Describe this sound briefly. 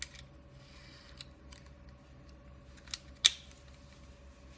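Small plastic clicks from a Mil-Tec mini dynamo camping lantern as its crank handle is worked.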